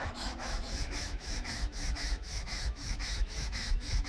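Wooden conga (tumbadora) shell being smoothed by hand with quick back-and-forth strokes, about four a second, a steady rasping rub on the wood. It is the surface prep that removes scratches before the shell is sealed and varnished.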